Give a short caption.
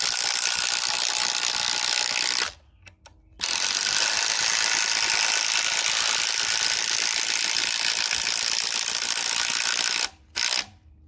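Makita 18V impact driver hammering under load in four long runs, with a short stop between each.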